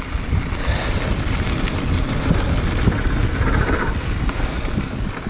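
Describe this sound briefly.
Wind rushing over an action camera's microphone on a mountain bike rolling down dirt singletrack, with tyre noise and a few clicks and knocks from the bike over the trail.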